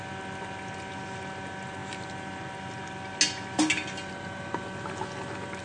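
A wooden spoon stirring oil through cooked black chickpeas in a steel pot, clacking sharply against the pot twice about three and three and a half seconds in, over a steady hum with several held tones.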